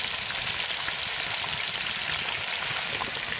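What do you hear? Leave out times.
Crucian carp frying in oil in a pan over a campfire.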